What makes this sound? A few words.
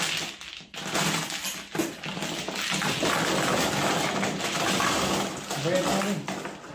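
mahjong tiles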